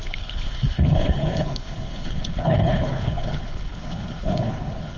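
Underwater sound picked up through a camera housing: water rushes past in three surges about a second and a half apart as the diver swims, over a faint background of scattered sharp clicks.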